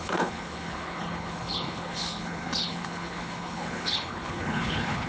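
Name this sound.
bird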